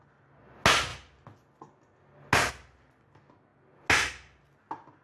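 Parotta dough slapped down hard into a stainless steel bowl three times, about a second and a half apart, with a smaller knock near the end. The oiled maida dough is being beaten to make it soft.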